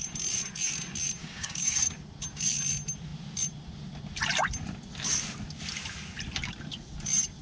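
Fishing reel clicking in uneven runs of short ratcheting bursts while a heavy whitefish is fought up through the ice hole; the clicks come thickly for about the first three seconds, then more sparsely.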